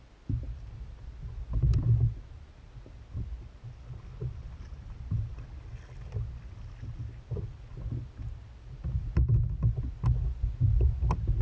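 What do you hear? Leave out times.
Fishing kayak on choppy open water: water slaps against the plastic hull and the paddle strokes in an uneven low rumble.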